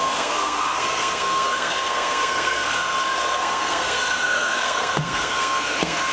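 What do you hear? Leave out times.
INSE S610 cordless stick vacuum running steadily while vacuuming carpeted stairs.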